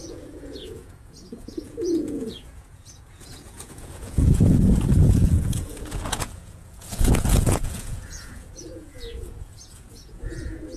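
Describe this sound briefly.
Fantail pigeons cooing in low, repeated coos, with several noisy bursts of wing flapping.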